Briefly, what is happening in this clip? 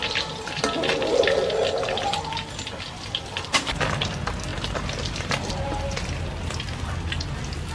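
Fish pieces frying in hot oil in a wok, crackling and spitting with many small pops, while a metal spatula scrapes and turns them.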